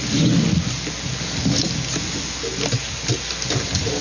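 Room noise in a meeting hall: a low murmur of indistinct voices in the first second, then scattered small clicks and knocks of people shifting and handling papers, over a steady hiss and hum.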